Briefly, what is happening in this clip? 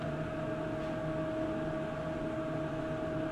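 Metal tongs clacking against an aluminium pot and metal platter.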